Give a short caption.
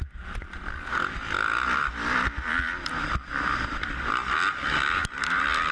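Kawasaki KX250F four-stroke single-cylinder dirt bike engine at racing speed, its pitch rising and falling as the throttle is worked through corners and straights. Heard from a helmet-mounted camera, with heavy wind buffeting and knocks from the bumpy dirt track.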